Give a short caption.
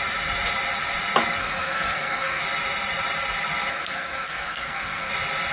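A steady hiss of shop background noise with scattered sharp metal clicks and taps.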